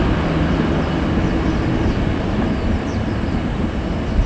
中城里, Yuli Township - Train traveling through
Next to the railway, Train traveling through
Zoom H2n MS +XY